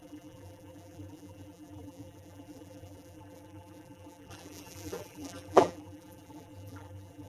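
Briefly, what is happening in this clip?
Steady low electrical hum with a few faint steady tones, the room tone of a small room.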